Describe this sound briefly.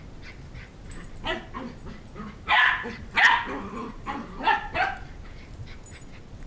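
A two-month-old Shetland Sheepdog puppy barking.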